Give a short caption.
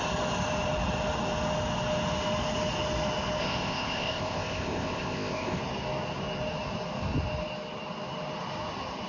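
An airliner's engines rumbling with a steady high whine over the top, slowly fading as the aircraft moves away from the runway side.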